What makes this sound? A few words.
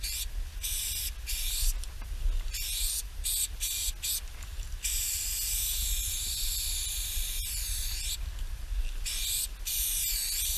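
spray can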